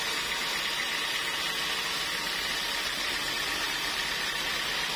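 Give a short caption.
Bandsaw mill sawing through a large mahogany log: a steady mechanical whine over the hiss of the blade in the wood.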